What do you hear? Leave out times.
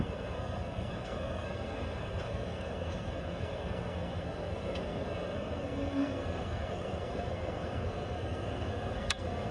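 Multi-section VL11.8 DC electric locomotive hauling a freight train and passing slowly, giving a loud, steady hum with several held high tones.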